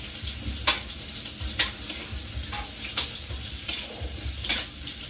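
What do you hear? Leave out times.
Garlic and onion sizzling in oil in a wok, stirred with a spoon: a steady sizzle broken by irregular sharp clicks and scrapes of the spoon against the pan.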